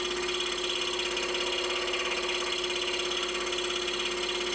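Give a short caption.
Scroll saw running, its blade reciprocating through a block of wood about an inch and a half thick to cut the interior openings of chain links. The motor's steady hum sits under the cutting noise.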